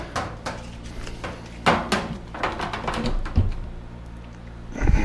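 Scattered light knocks and clicks of hand tools and a lamp being handled on a wooden tabletop, over a faint low steady hum. A heavier bump with a brief rustle comes about four and a half seconds in.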